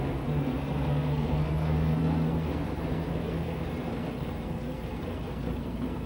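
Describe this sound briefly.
Bus engine idling steadily, a low even hum.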